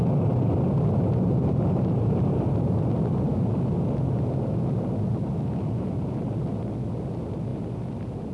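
Linear aerospike rocket engine firing: a steady low roar that slowly fades out.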